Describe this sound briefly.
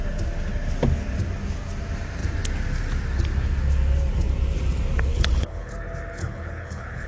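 Car driving slowly along a dirt track, a steady low engine and tyre rumble heard from inside the cabin with the driver's window open.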